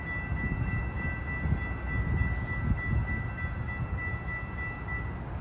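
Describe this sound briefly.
Tri-Rail diesel commuter train approaching the station.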